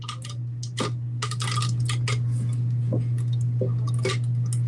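Tape being pulled and pressed down around the edges of the sublimation paper on a tumbler: faint, irregular crackling and small clicks of tape and paper being handled.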